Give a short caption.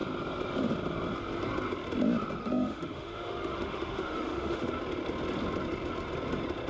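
Dirt bike engine being ridden along a rough singletrack.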